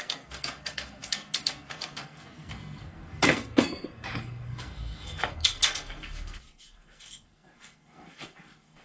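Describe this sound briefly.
Hand tools and metal bicycle parts clinking, clacking and knocking during repair work on a bike in a stand, in irregular sharp strikes.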